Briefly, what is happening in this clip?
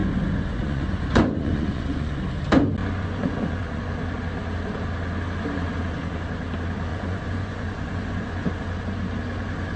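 Earthmoving machine's engine running steadily.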